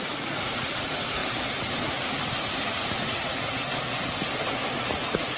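Steady rush of water from a small forest waterfall and stream: an even, unbroken hiss.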